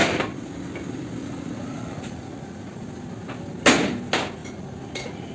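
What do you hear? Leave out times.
Hammer blows and metal clanks on steel car parts while a front wheel hub and knuckle are being worked apart to replace a wheel bearing. Sharp, irregular metallic knocks.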